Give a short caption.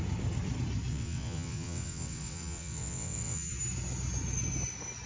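Supercharged engine of a box-body Chevy Caprice idling steadily.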